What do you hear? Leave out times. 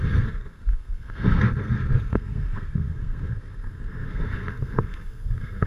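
Wind buffeting a GoPro's microphone.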